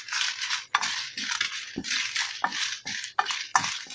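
A spatula stirring dried red chillies in a dry kadai while they dry-roast: repeated short scraping strokes, about two a second, with the light rattle of the chillies on the pan.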